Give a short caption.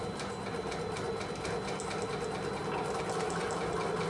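Shaking table running under a balsa-wood tower model: a steady mechanical hum with a rhythmic clatter that grows gradually louder.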